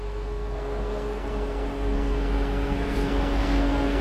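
Haulotte HS 15 E hybrid scissor lift running under power, a steady machine hum with an even whine, growing a little louder about one and a half seconds in.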